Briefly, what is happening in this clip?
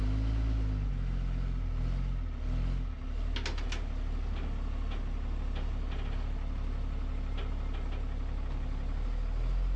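4th-gen Ram's 6.7-litre Cummins turbo-diesel running at low revs while the truck creeps up the trailer ramps in four-wheel drive, its note rising and falling with short pulses of throttle.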